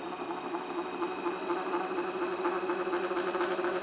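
A flexible spring-metal chatter tool bouncing against clay on a spinning potter's wheel, a fast buzzing rattle over a steady hum that grows a little louder. The tool is skipping over the surface and cutting chatter-mark texture, its rate set by the wheel speed and the pressure on the tool.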